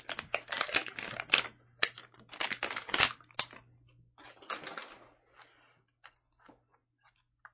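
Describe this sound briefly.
Plastic shrink wrapping on a Mini Brands capsule ball crinkling and tearing as it is peeled off by hand, in a run of irregular rustling bursts.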